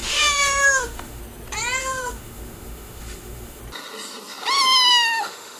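A calico cat meowing twice, the first meow long and the second short, over a low steady hum. After a cut, a kitten gives one higher-pitched meow.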